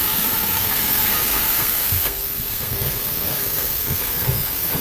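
Plasma cutter cutting the steel of a propane cylinder: a steady hiss of the arc and its compressed air. The hiss drops a little about two seconds in.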